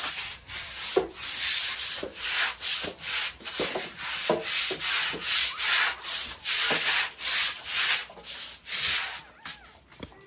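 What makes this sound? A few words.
broom scrubbing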